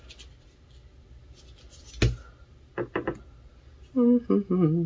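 Paper-crafting handling noise at a tabletop: a single sharp knock about two seconds in and a couple of lighter taps a second later, then a short hummed vocal sound near the end.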